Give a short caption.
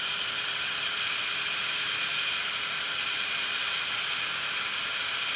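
Electric heat gun blowing steadily.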